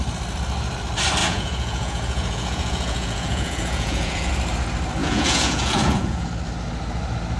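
Engine idling steadily, with three short metallic clatters from the steel loading ramps being handled and lowered. The loudest clatter comes about five and a half seconds in.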